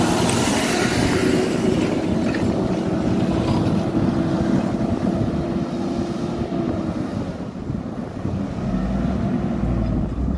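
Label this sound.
motorcycle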